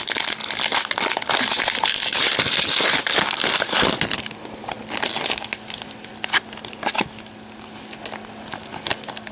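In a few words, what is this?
card pack wrapper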